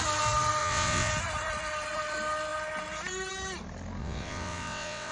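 Small RC jet boat running at speed: the steady high whine of its 390-size brushed DC motor driving a jet water pump, over a low rumble. About three and a half seconds in, a brief different tone sounds and the whine dips for a moment before returning.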